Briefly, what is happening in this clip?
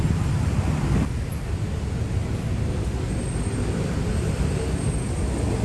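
Steady rumble of heavy street traffic, with car engines and tyres running together on a wet road.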